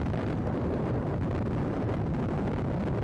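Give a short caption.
Wind buffeting the microphone of a moving motorcycle, a steady loud rush, with the motorcycle running underneath it.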